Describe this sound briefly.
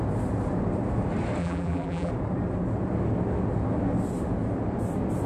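Airless paint spraying in a spray booth: a steady, loud mechanical rumble with a low hum, broken now and then by short high hisses.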